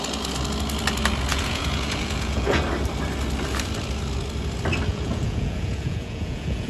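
Komatsu excavator's diesel engine running as a steady low drone, with a few sharp clicks or snaps over it.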